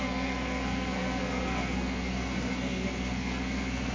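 Motor boat's engine running steadily under way, a low even drone with the hiss of the hull moving through water.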